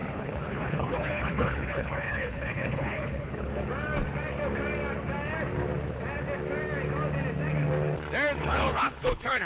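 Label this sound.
airplane engine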